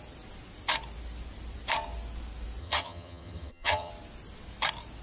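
A clock ticking at one tick a second, each tick sharp and short with a slight ring.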